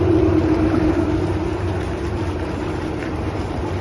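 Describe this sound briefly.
A motor running with a steady hum that slowly fades.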